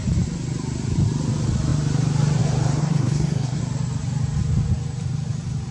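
Low engine rumble of a motor vehicle passing, swelling to its loudest around the middle and easing off, with two short clicks near the end.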